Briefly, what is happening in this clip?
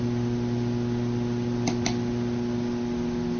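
Steady electrical mains hum.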